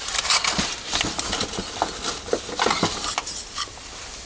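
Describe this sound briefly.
Gear being unpacked from a backpack by hand: rustling of the pack's fabric and straps, with scattered clicks and soft knocks as small items are set down on rock.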